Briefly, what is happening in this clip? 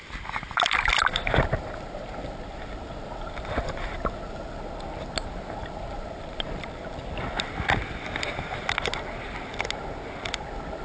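Water sloshing and gurgling as heard by a camera held underwater in a shallow stream, muffled, with scattered sharp ticks and knocks.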